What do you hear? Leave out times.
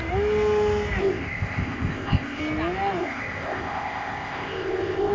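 Electric motor and propeller of a Flite Test Edge 540 RC aerobatic plane in flight.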